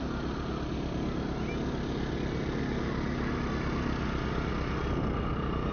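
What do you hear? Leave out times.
An engine running steadily close by: a low, even hum with a fast pulse.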